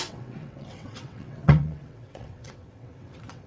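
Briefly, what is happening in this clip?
A steel slotted spoon clinking and scraping against a steel cooking pot as boiled vegetable pieces are scooped out: a few sharp clinks.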